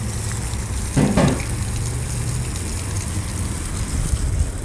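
Truck engine idling steadily with a low hum, with a steady hiss over it.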